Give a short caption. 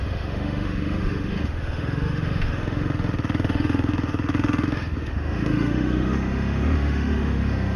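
ATV engine running as the quad rides along a rough dirt trail, its note rising and falling with the throttle.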